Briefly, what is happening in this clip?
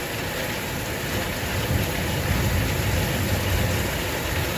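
Steady rain falling.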